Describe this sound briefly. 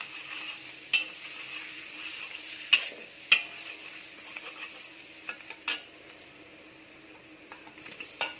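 Chopped garlic and onion sizzling in melted butter in a steel wok, with a metal spatula scraping and clinking against the pan in three spells of stirring.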